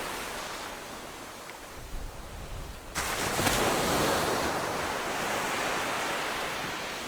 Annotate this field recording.
At the beach, Windy, Sound of the waves, Zoom H6+Rode NT4